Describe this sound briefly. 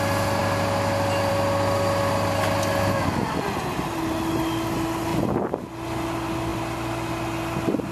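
A 1999 International digger derrick truck's engine runs steadily at raised revs, driving the hydraulics while the outriggers are worked.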